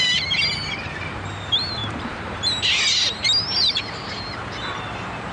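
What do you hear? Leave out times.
A flock of Canada geese and gulls calling in short, high-pitched squawks and squeals.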